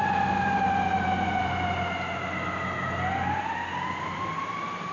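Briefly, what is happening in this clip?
Fire engine siren in a slow wail, fading as the truck drives away.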